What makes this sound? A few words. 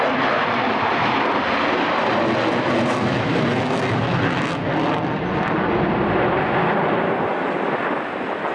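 aircraft engine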